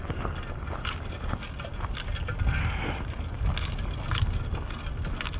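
Footsteps crunching on a gravel and dry-leaf trail, an uneven step every half second or so, over a low rumble of wind on the microphone.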